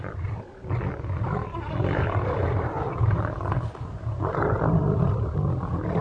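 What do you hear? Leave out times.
Male lions fighting.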